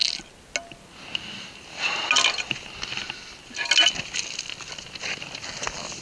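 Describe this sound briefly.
Irregular scraping, clinking and rustling of a climber downclimbing rock: gloved hands, boots and an ice axe knocking and scraping against rock and loose scree, with jacket rustle.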